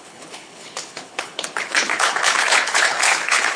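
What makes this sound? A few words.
audience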